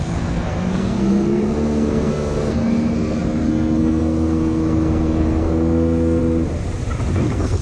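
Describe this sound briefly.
Outboard jet boat engine running hard, under a rush of water and wind. Its pitch dips and climbs back with the throttle.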